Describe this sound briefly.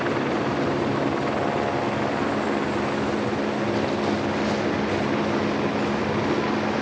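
Steady, continuous mechanical drone with several low humming tones that shift in pitch now and then, from a large vehicle.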